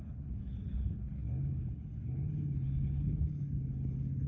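Ford Bronco's engine pulling steadily as it climbs a sandy slope, heard from a distance over a low rumble. The engine note grows louder and steadier about halfway through.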